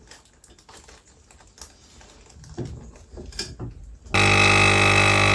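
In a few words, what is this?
coffee machine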